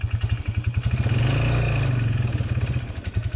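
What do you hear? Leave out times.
A small engine running steadily up close, with fast even firing pulses.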